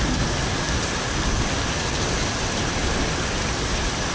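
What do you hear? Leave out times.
Steady, even hiss like rain, with two faint high steady tones in it.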